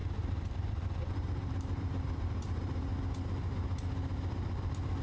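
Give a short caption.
Amtrak GE P32-8 (Dash 8) diesel-electric locomotive idling at a standstill: the steady rumble of its V12 diesel.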